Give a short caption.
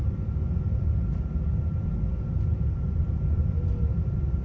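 Airliner cabin noise while taxiing, heard inside the cabin: a steady low rumble with one steady high-pitched whine from the wing-mounted jet engines.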